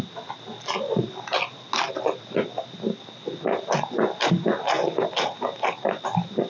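Close-miked wet chewing and lip-smacking of a mouthful of rice and curry, many quick irregular smacks. A faint steady high whine runs behind.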